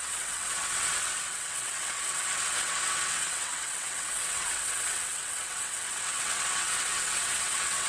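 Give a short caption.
Sawmill band saw running steadily between cuts, a hiss and high whine from the blade over a steady low motor hum.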